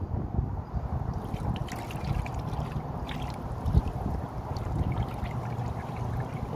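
Water pouring and trickling from the lip of a plastic container onto concrete, a steady wash with light splashing.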